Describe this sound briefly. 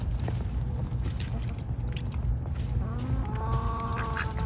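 Domestic ducks and chickens feeding on water hyacinth: many short clicks and snaps of bills pecking at the leaves.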